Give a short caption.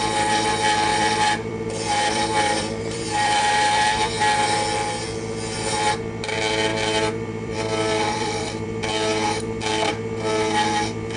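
A wood lathe spinning a dry zebrano pen blank at about 3000 RPM while a carbide cutter roughs it down: a scraping, hissing cut over the steady hum of the lathe motor.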